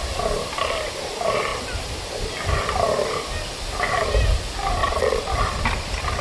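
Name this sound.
fallow deer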